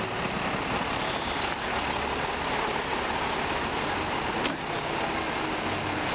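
A fire engine's diesel engine running steadily at idle, mixed with the noise of passing street traffic.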